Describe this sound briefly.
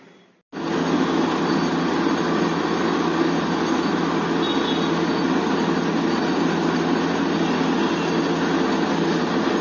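Borewell drilling rig running loud and steady while water and slurry blow out of the bore.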